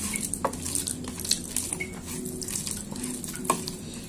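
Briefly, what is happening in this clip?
Fingers mixing and scooping soft khichdi on a steel plate: faint, scattered small wet clicks and squishes.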